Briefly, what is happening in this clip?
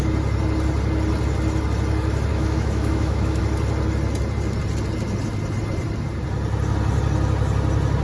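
Cat 3406E inline-six diesel of a Freightliner FLD120 truck running at road speed, heard inside the cab as a steady low drone mixed with road noise.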